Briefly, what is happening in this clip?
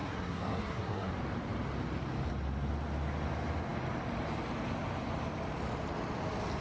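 Boeing 787 jet engines running at taxi power as the airliner rolls by, a steady whine over dense, even noise.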